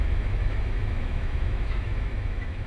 The Seagull on The Bund, Shanghai - Strange noise
Strange noise, Binaural recording, Zoom H6+ Soundman OKM II
Shanghai, China